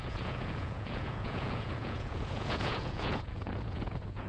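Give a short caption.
Heavy wind buffeting on the microphone, rough and gusty, over a steady low drone.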